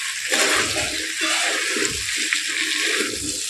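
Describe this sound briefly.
Chicken pieces sizzling in a steel kadai as the last of their cooking water boils off, with a metal spatula stirring and scraping the pan now and then.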